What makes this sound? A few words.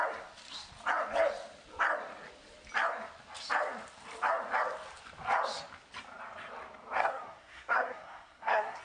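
dog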